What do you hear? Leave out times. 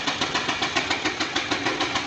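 Excavators working hillside rock.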